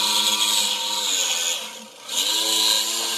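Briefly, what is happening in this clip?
Corded Dongcheng jigsaw running and cutting through a thick pine board, a steady motor whine whose pitch shifts as the blade loads in the curve.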